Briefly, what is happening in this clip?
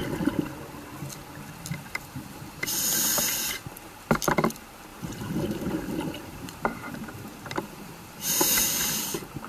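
Scuba diver breathing through a regulator underwater.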